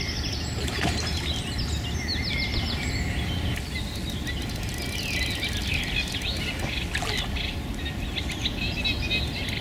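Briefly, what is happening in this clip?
Small birds singing.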